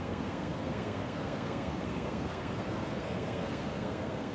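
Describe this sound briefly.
Ocean surf breaking and washing up the beach in a steady, unbroken rush, with wind buffeting the microphone.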